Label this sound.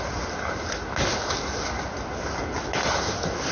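clothing rustle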